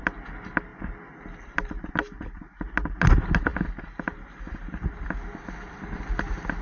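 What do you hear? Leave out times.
Bicycle rattling and clicking irregularly as it rides over a rough grass-and-dirt trail, over a steady low rumble.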